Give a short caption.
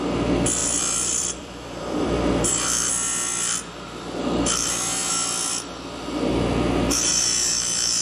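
Bench grinder running while a metal fuel filter canister is pressed against its wheel to grind the casing open.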